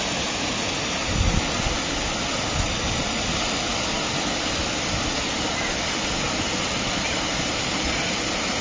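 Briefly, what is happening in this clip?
Steady rush of water tumbling over and between boulders in a rocky stream and small cascade.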